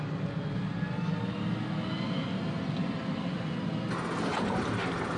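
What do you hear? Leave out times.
Tractor engine running steadily, heard from inside the cab as the tractor is driven.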